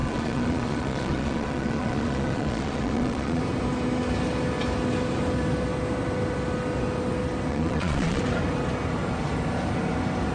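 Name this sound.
baler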